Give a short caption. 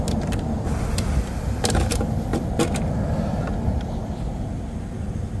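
Hands handling an RC hydroplane with its hatch open.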